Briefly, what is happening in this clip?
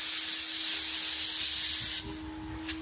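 Steam cleaner's brush nozzle hissing steam into a carpeted car floor mat.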